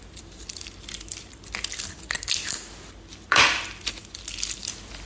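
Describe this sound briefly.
Slime handling: plastic slime containers being opened and a clear slime full of foam beads squeezed and pulled out, giving irregular sharp crackles and pops with quieter sticky tearing and rustling between.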